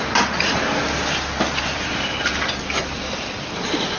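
Small clicks and taps from handling a heat press's replacement circuit board and its wire connectors, the sharpest about a third of a second in and a few fainter ones after, over quiet room tone with a faint low hum midway.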